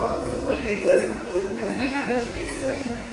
Petrašiūnai, Lithuania, monastery courtyard
in the courtyard of Pazaislis monastery.